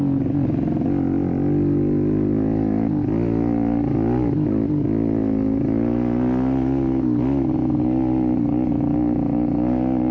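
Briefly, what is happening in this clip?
Trail motorcycle engine running under load, its pitch rising and falling again and again as the throttle is worked.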